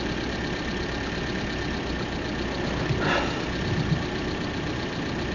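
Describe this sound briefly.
Car engine idling, a quiet steady hum heard from inside the cabin.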